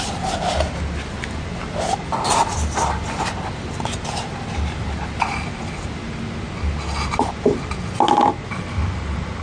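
Handling noise of a paper cup and plastic string: light rubbing, crinkles and small taps, with a louder cluster of scrapes about eight seconds in.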